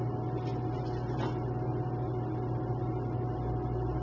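Steady low hum with a faint, thin high tone above it, and a couple of faint clicks: room tone with no speech.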